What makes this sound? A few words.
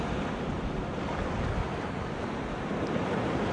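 surf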